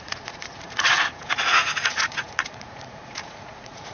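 Close scraping and rustling with scattered sharp clicks, loudest from about a second in to just under three seconds.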